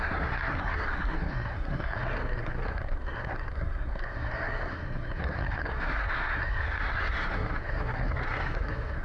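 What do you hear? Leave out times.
Wind rushing over the microphone of a camera mounted on a hang glider in flight.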